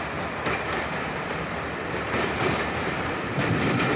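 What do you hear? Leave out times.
Electric multiple-unit passenger trains running over station pointwork, their wheels clacking over the rail joints.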